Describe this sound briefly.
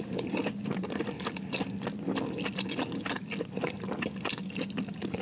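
Close-miked chewing and biting of cheese-filled dumplings, with sticky mouth clicks and occasional crunches coming irregularly throughout.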